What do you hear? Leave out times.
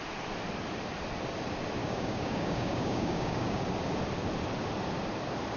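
Ocean surf on a sandy beach.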